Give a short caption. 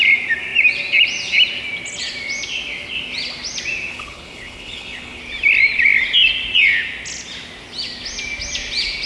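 Songbirds chirping and twittering in a busy chorus of quick, high calls.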